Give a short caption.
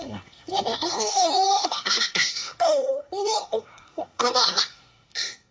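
A toddler laughing in repeated bursts.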